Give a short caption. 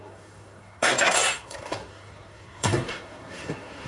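Fork and knife clinking, tapping and scraping against a plastic vegetable dicer as food is cleared from its cutting grid.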